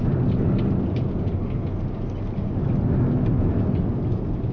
M/S microphones and two hydrophones in the river. The rattling sound is from stones in the river.
Limburg, Nederland, 26 January 2022